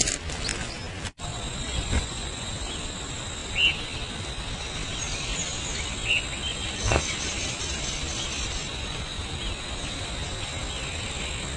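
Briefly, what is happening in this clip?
Steady high-pitched insect trilling.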